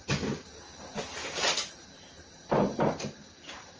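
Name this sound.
kitchen items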